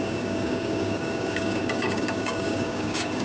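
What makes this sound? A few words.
metal parts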